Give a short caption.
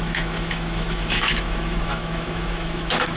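Hands handling a smartphone and its case: scattered light clicks and taps.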